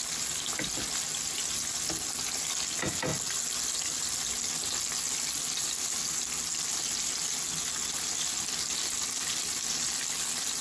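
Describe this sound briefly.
Breaded chicken nuggets shallow-frying in hot oil, a steady high sizzle.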